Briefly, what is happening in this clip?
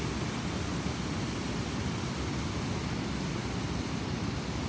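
Steady rushing of river water churning white over rapids or a low weir, a constant even roar with no breaks.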